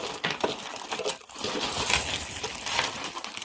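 Dense crinkling and rustling of crinkly packaging being handled, with many small crackles, dipping briefly about a second in.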